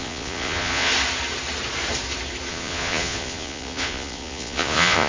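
Hot oil sizzling and a wire basket scraping in a large wok as fried rose crackers (krupuk mawar) are scooped out, with louder rushes of sizzle about half a second in and near the end. Beneath it runs a steady low rumble with a faint hum.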